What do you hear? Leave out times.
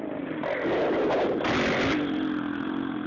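Motocross dirt bike engines revving on a track, rising and falling repeatedly as the bikes accelerate and ease off. Several short rushing bursts of noise cut in over the engines.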